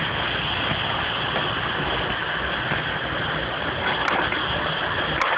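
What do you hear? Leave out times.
Homemade copper-coil alcohol jet stove burning with a steady hiss.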